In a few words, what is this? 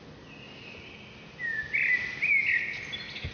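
bird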